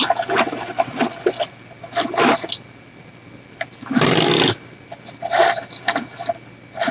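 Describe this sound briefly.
Hands handling and rustling an artificial flocked-evergreen wreath and its ribbon bow: scattered faint crinkles and small clicks.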